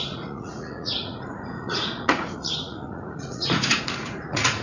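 Birds chirping in short high calls about once a second, with a few sharp clicks.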